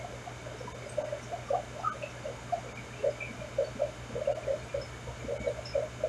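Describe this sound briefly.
Aquarium heard underwater.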